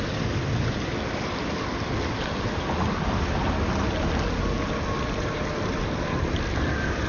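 Steady rush of water pouring through a canal spillway, with wind buffeting the microphone.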